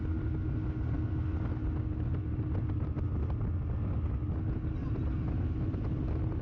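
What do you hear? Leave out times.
Outboard motor of a bass boat running steadily at speed, a continuous engine drone over a heavy low rumble, with wind buffeting the microphone.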